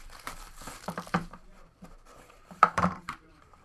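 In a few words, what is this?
plastic wrap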